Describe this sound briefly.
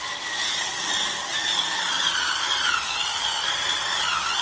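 Hurricane Spin Scrubber, a cordless motorised rotating brush, running with its round brush head scrubbing a sink basin: a steady high motor whine that wavers slightly in pitch.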